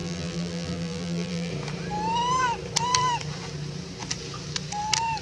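Baby macaque giving short coo calls, each rising then falling in pitch, about two, three and five seconds in.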